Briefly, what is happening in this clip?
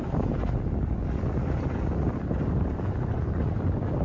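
Skateboard wheels rolling over rough concrete, a steady low rumble, with wind on the microphone.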